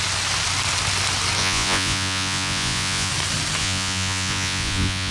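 Fish fillets sizzling steadily in butter and oil on a hot flat-top griddle, seared on the second side just after flipping. A light knock near the end.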